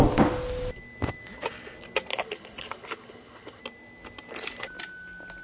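Light clicks and taps of a plastic wiring connector and cable being handled. A quick cluster of louder clicks comes at the start, then sparse faint ticks.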